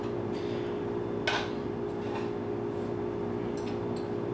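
Steady hum of a running kitchen appliance or air conditioner, with a few light clicks of a spice jar and a fork being handled on the counter.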